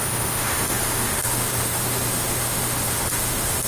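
Computer mouse button clicking: two pairs of short, light clicks, one pair about a second in and one near the end, over a faint steady low hum.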